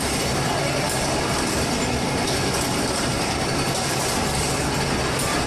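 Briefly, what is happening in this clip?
INCA60 automatic packer and CVA 20 vacuum module running, a steady mechanical clatter over a constant low hum.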